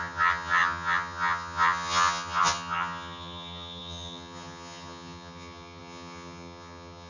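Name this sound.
turkey call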